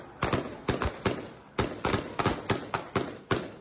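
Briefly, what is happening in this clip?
Gunfire in a shootout.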